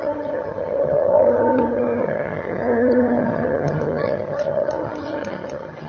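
Recorded dinosaur calls from a loudspeaker: several long, low moaning calls that glide slowly in pitch.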